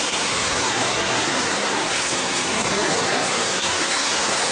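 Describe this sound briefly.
Steady factory-floor noise, an even rushing hiss, with a few faint short ticks.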